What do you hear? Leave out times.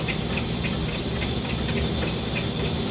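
Small tabletop fountain's water spilling from a bamboo spout into its glass bowl: a faint, steady trickle with fast, light ticking of drops.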